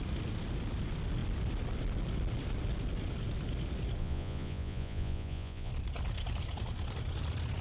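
Vought F4U Corsair's Pratt & Whitney R-2800 radial engine running at low taxi power, a deep, uneven rumble with its propeller turning.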